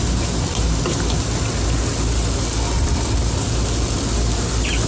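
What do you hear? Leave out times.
Pork belly sizzling on a barbecue grill: a steady hiss, with a few light clicks scattered through it.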